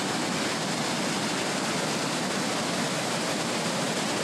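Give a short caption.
Waterfall in spate, its muddy floodwater crashing down a cliff face: a steady, unbroken rush of falling water.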